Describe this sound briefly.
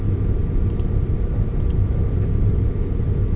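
Steady low background rumble.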